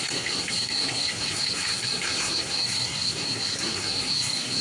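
A cricket chirping in a fast, even, steady pulse, with scattered sharp clicks and crackles from metal tongs on the wire grill over glowing charcoal, the two loudest clicks just after the start.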